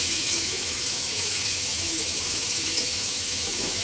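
Sliced onions and a bay leaf sizzling in hot oil in a kadhai, stirred with a spatula, a steady even hiss. The onions are being fried until they turn reddish.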